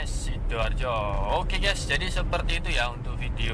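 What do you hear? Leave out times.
Steady cabin drone of a Suzuki Karimun Wagon R's 1.0-litre three-cylinder engine and its tyres at highway cruising speed, a deep, even rumble. Talking comes and goes over it.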